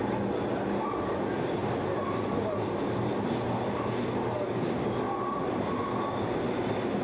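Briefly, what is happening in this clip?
A TTC H5 Hawker Siddeley subway car heard from inside while it runs through the tunnel: a loud, steady rumble of wheels on rail with a low hum.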